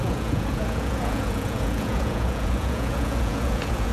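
Steady low rumble of road traffic passing on a city street.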